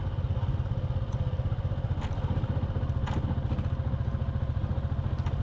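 Motorbike engine running steadily while riding along, a low, fast-pulsing rumble, with a few faint clicks.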